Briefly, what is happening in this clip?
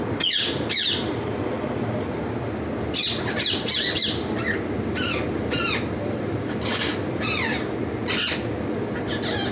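Male rose-ringed parakeet giving a long series of short, high-pitched squawking calls, often in quick bunches of two to four, over a steady low hiss.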